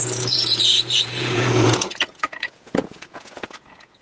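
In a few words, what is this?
drill press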